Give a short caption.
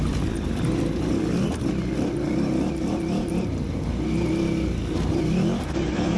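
KTM 950 Super Enduro's V-twin engine running hard off-road, its revs rising and falling continually as the throttle opens and closes.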